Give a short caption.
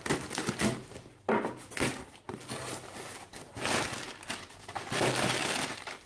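A taped cardboard shipping box opened by hand: packing tape tearing, cardboard and plastic packing rustling and crinkling in irregular bursts, with occasional sharp knocks and clicks.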